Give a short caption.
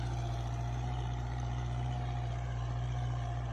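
Kubota MU4501 tractor's four-cylinder diesel engine running steadily under load as it pulls a disc harrow set at its full angle through the soil.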